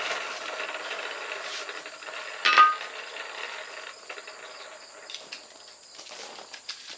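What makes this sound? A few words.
forge blower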